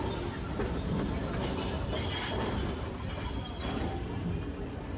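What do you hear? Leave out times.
Electric street tram in motion: its wheels rumble and clatter over the rails, with clicks and knocks from the track.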